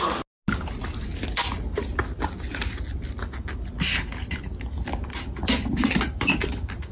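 Small metal pedal bin clicking and clacking as a dog steps on and paws at its foot pedal; a run of irregular light clicks and taps. It opens with the fading end of a loud crash.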